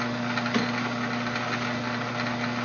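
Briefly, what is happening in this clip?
South Bend lathe running a light skim pass on a square thread: a steady motor and gear-train hum.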